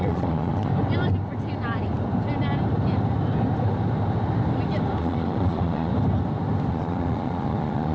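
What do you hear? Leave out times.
Steady road and engine noise heard from inside a moving car, with faint voices now and then.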